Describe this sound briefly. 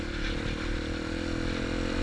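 Yamaha enduro motorcycle engine running under load on a climbing dirt trail.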